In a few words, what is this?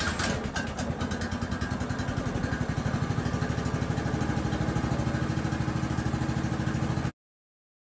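sawmill engine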